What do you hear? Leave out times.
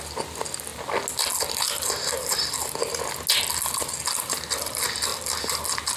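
Close-miked eating of spicy meatballs with rice: wet chewing and lip smacking with many irregular sharp clicks, and fingers working food on a metal tray.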